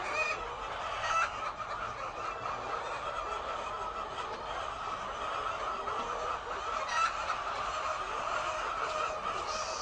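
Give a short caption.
A large flock of white laying hens clucking and calling together in a steady, overlapping chorus, with occasional louder calls standing out.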